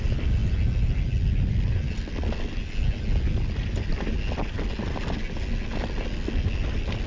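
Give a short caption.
Mountain bike being ridden along a sandy dirt trail: a steady low rumble of tyres and wind on the microphone, with frequent small rattles and clicks from the bike.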